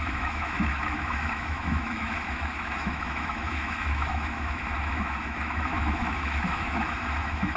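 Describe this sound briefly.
Wind buffeting the microphone and water rushing past the hull of a sailboat under sail close-hauled. It is a steady rush with a fluttering low rumble and small irregular splashes.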